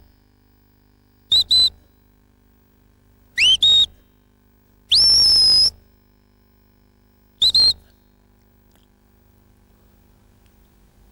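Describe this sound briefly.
Sheepdog handler's whistled commands to a working dog.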